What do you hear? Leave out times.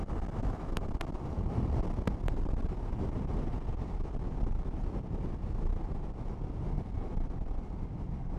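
Wind rushing over the microphone, with the engine and tyre noise of a Yamaha R15 V3 single-cylinder motorcycle underneath, cruising steadily at highway speed in sixth gear.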